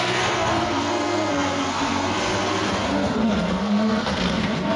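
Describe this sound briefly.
Drift cars in tandem at high revs, engine pitch swinging up and down with the throttle over the hiss of spinning tyres; one is a BMW F22 with a turbocharged B58 straight-six.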